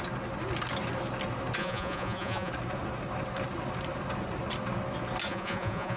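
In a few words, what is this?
stitching machine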